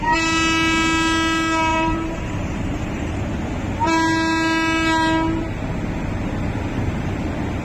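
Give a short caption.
Electric locomotive sounding its horn: a blast at a higher pitch.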